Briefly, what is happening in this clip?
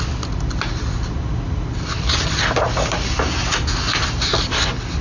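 Pages of a large paperback coloring book being turned by hand.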